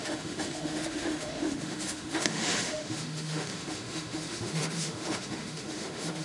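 Felt-tip pen writing on paper: faint, irregular scratching strokes as words are written out.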